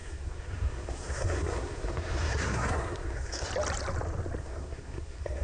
lake Kertuojai, Lithuania, hydrophone in the sand
hydrophone burried in the sand, under water. and to get more " low atmosphere" I sticked LOM geophone on the shore of the lake...